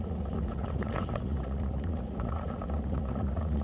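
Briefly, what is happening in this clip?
Car on the move: a steady low rumble of engine and road noise, with scattered light clicks and rattles.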